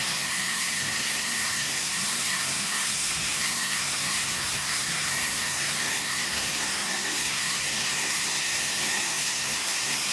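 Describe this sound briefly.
Sawmill machinery running steadily.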